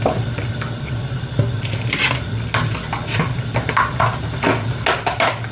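Plastic bag and plastic food tub being handled while raw pork is packed: scattered crinkles and sharp clicks, more frequent in the second half, over a steady low hum.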